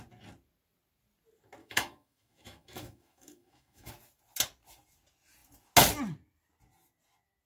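Needle-nose pliers clicking and knocking against metal parts inside a steel desktop computer case, a series of separate sharp knocks about a second apart. The loudest knock comes about five and a half seconds in, with a short falling tone after it.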